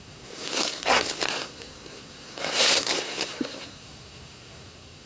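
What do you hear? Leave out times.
Rustling and scraping handling noise as the camera is jostled and moved over the carpet, in a few uneven bursts.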